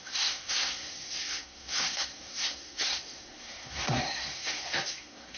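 About ten faint, irregularly spaced clicks and light knocks; the two loudest carry a dull thud, one just after the start and one about two-thirds of the way through.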